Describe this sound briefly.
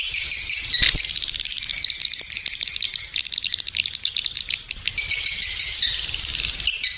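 Chorus of swiftlets twittering: many high chirps overlapping without a break, with scattered sharp clicks among them.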